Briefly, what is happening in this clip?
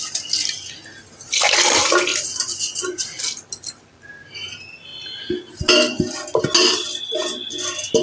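Boiling tamarind water with rice in a pressure cooker, the liquid sloshing and splashing in short bursts, with a few sharp knocks.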